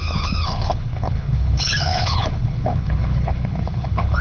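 Newborn kittens squeaking: a quick run of thin, high mews right at the start and a rising squeak near the end, with faint soft clicks and rustling in between as the mother cat licks and nuzzles the wet litter.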